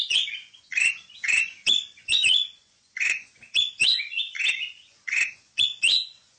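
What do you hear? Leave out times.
Ruby-throated bulbuls (kutilang emas) calling noisily in short, sharp notes that come in quick, overlapping runs with hardly a pause. It is a lure call used to draw wild birds in.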